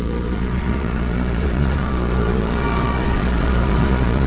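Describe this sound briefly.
Steady low rumble of a moving vehicle, growing slowly louder.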